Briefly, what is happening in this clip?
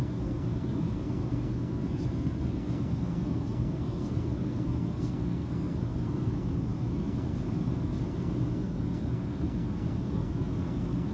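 Steady low roar of jet airliner cabin noise in flight, the engines and rushing air heard inside the cabin, with a steady low hum underneath.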